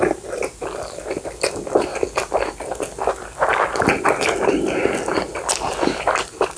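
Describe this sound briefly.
Close-miked chewing of a mouthful of Korean rice burger (pressed rice bun, barbecue patty and lettuce): a steady run of short, sharp clicks and wet mouth sounds.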